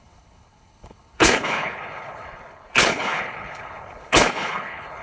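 Three semi-automatic shots from a 10.5-inch 300 AAC Blackout AR-15 pistol, about a second and a half apart, each with a heavy thump and a fading echo.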